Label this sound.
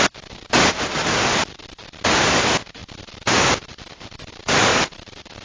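tape static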